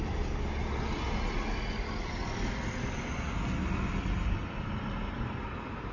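Steady road traffic noise from a busy multi-lane road, with the hum of cars and buses in slow, heavy traffic.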